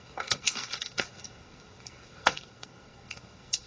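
Scattered sharp clicks and taps, about half a dozen, from small pocket knives and objects being handled at a table, the loudest about two and a half seconds in.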